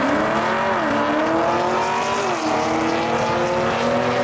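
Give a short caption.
Drag-race launch.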